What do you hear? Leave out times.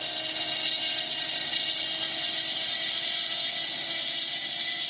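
Diesel-electric locomotives, including an EMD SD70MAC, working at full throttle on a hard pull to start a loaded coal train up a grade: a loud, steady drone with whining tones over a strong hiss.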